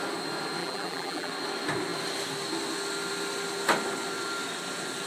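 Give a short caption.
iRobot Roomba 530 robot vacuum running: a steady whirr of its vacuum and brush motors with a thin whine. A few short knocks come through.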